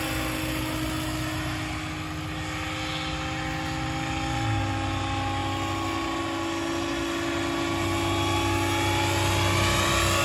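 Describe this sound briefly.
Radio-controlled scale Huey helicopter in flight: a steady whine of its motor and rotors over a pulsing rotor chop.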